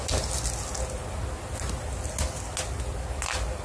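A few short, sharp crackles and rustles as polyester stuffing is torn out of a plush teddy bear, the strongest about a third of a second in and a slightly longer rip near the end. Overall faint.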